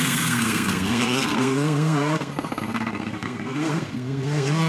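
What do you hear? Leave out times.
Rally car engines under hard acceleration, the pitch climbing through each gear and dropping back at the shifts.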